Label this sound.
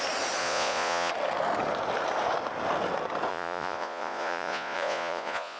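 drone, skateboard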